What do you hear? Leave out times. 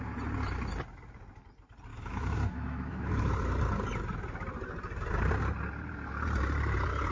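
Farm tractor's diesel engine running steadily as it hauls a trailer loaded with soil through soft, muddy ground.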